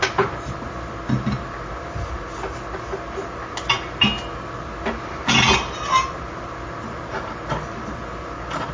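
Scattered light clicks and clinks of small tools and hard parts being handled on a workbench, the loudest a sharp clatter about halfway through.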